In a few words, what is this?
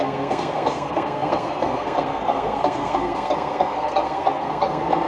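RC truck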